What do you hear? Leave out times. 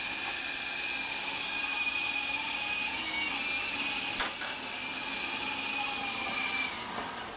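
Electric motors and rotors of a Double Horse 9053 Volitation coaxial RC helicopter in flight: a steady high whine whose pitch dips and recovers again and again as the throttle is worked.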